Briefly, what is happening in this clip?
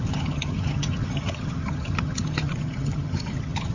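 German Shepherd licking and gnawing a raw chicken leg quarter, with wet mouth sounds and scattered sharp clicks of teeth on meat and bone.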